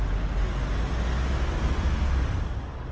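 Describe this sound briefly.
Car driving through city traffic: steady road noise with a heavy low rumble.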